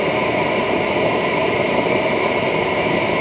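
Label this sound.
hammer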